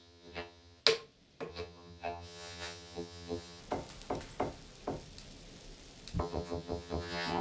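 Irregular knocks, clicks and scrapes as a hot-wire foam cutter is drawn along a wooden template frame around a foam surfboard blank, getting busier about two seconds in, with a louder cluster of knocks around six seconds in.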